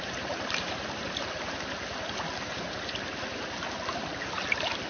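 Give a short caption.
Shallow rocky stream flowing and trickling steadily, with a few small splashes and clicks scattered through it as hands work in the water.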